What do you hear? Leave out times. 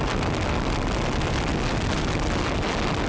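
Racing go-kart engine running hard at speed, heard from a camera mounted on the kart, with wind buffeting the microphone. Steady and loud throughout.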